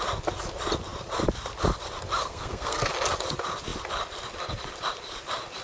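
Giant Reign full-suspension mountain bike rolling fast down a dirt and leaf-litter trail, its frame, chain and suspension knocking and rattling at every root and bump, with the rider breathing hard.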